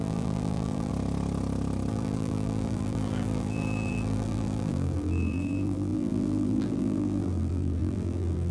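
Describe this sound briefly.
Can-Am Ryker three-wheeler's engine running through a newly fitted BKD Ground Pounder aftermarket exhaust.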